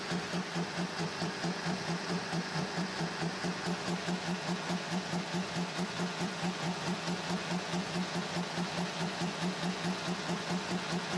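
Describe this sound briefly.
Tuned turbo-diesel engine of a 3.6-tonne Super Sport class pulling tractor idling with a steady pulsing lope.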